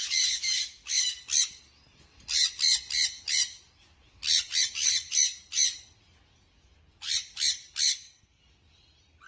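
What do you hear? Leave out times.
Sun conures screeching.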